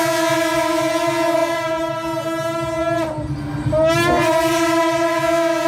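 A loud horn sounds two long held notes at the same pitch. The first lasts about three and a half seconds. After a short break, the second starts about three and a half seconds in with a brief upward slide.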